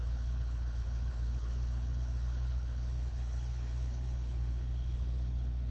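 1986 Chevrolet Corvette C4's 5.7-litre L98 V8 idling steadily after a cold start, not yet warmed up.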